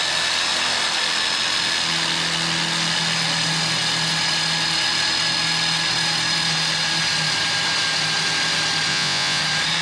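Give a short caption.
Cordless electric chainsaw running at full speed with a steady high whine, cutting into a boat's transom.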